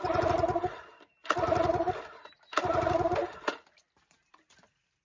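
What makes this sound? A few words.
outboard pull-starter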